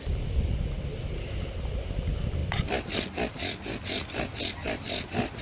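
A low rumble, then, from about halfway, quick rhythmic rasping strokes at about four a second: a bow drill sawing a wooden spindle back and forth in a wooden hearth board to make fire by friction.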